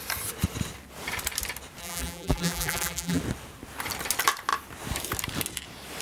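A Fuxtec FX-KS262 chainsaw being turned over and handled, with irregular light clicks and clatter from a small loose part rolling around inside it: the detached retaining piece of the fuel tank cap.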